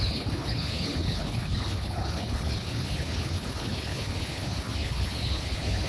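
Outdoor ambience with a few short, high bird chirps, a couple near the start and one more near the end, over a steady low rumble.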